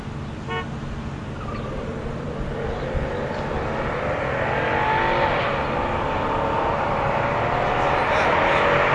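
Two short car-horn toots in the first second, then two GM V8s, an LS1 and an LT1, accelerating hard side by side. Their engine notes climb in pitch and grow louder as the cars come closer.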